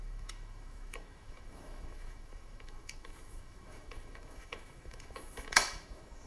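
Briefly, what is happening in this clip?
Scattered small metallic clicks and taps of a screwdriver and hands working at the top of a Royal Enfield Bullet 350's front fork.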